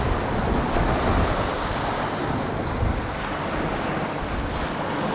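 Small waves breaking on the shore in a steady wash of surf, with wind rumbling on the microphone.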